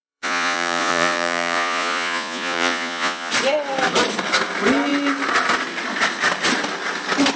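Small sumo robot's electric gear motors running with a loud, steady whirr, with many knocks and clatter as the robot bumps and pushes against a cardboard box. Voices speak over it.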